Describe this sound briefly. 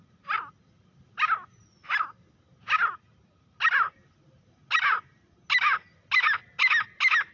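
Grey francolin calling.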